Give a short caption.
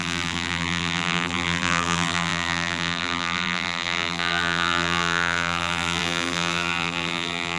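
A motor running steadily: a low, even engine hum under a loud, wide hiss that does not change.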